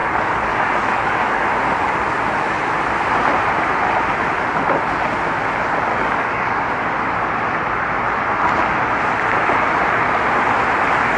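Steady traffic noise: an even wash of cars and tyres passing on a busy road, with no single vehicle standing out.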